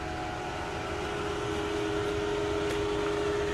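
A silver Volkswagen Tiguan plug-in hybrid SUV pulls away slowly, giving a steady low hum of two held tones that grows slightly louder as the car comes closer.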